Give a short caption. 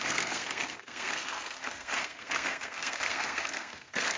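Stiff plastic sheeting crinkling and rustling as it is handled and pulled across the ground, an irregular scrunching that goes on throughout.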